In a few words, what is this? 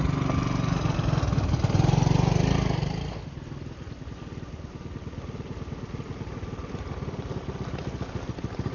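ATV engine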